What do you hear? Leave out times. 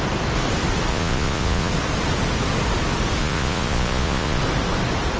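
Steady, loud rushing of a flood-swollen mountain river in spate, its muddy water churning over boulders.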